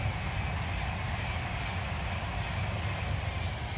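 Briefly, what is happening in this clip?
Passenger train passing close by at speed on electrified main line: a loud rushing of wheels on rail and air, with a high whine drifting slightly down in pitch.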